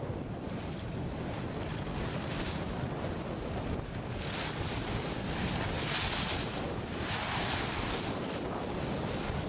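Wind buffeting the microphone over water rushing and splashing along the hull of a Capital Yachts Neptune 24 sailboat as it sails heeled through waves. About halfway through, bow spray gives several louder hissing surges.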